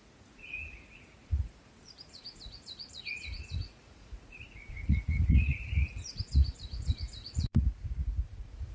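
Small songbirds singing: short chirps and two quick high trills of rapidly repeated notes, each about a second long, about two and six and a half seconds in. Under them, from about halfway, irregular low thumps, the loudest sounds.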